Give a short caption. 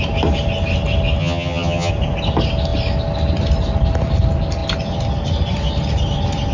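Birds chirping in a fast, pulsing high trill over a steady low hum, with scattered light clicks of chopsticks and spoons on bowls during a meal.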